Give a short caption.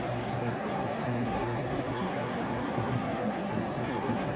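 Industrial compressor running steadily, a constant mechanical hum with a low drone.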